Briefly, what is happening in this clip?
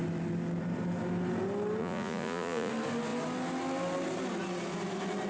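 A pack of dirt-track mini stock race cars running at speed, several engines droning together.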